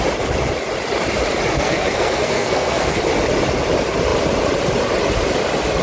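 Ocean surf washing in over the rocks and churning in the shallows, a steady rush, with wind buffeting the microphone.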